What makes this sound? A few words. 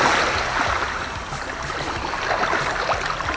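waves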